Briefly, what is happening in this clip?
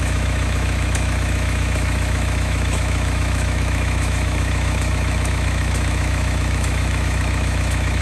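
Tractor engine idling steadily close by, a constant low drone with an even pulse.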